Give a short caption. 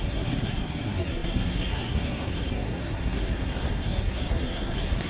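Passenger train running away along the track, a steady low rumble with no breaks.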